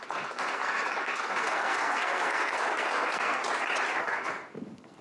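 Audience applauding, swelling to a peak about halfway through and dying away near the end.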